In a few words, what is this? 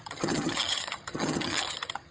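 chainsaw starter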